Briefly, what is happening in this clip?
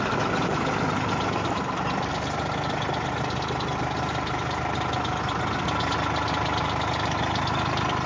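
Fendt Xylon tractor's four-cylinder MWM diesel engine running steadily as the tractor manoeuvres.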